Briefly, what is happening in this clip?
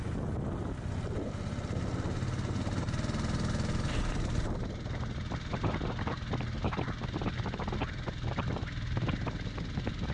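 Mudskipper kit's 7 hp 210cc small engine running steadily under load, driving a surface-drive longtail prop on a jon boat. Its pitch and loudness shift a few times.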